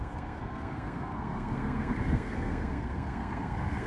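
A car driving along the street toward the microphone, its road and engine noise growing steadily louder.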